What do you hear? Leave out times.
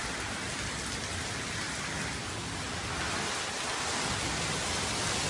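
Heavy typhoon rain falling in a steady, unbroken hiss.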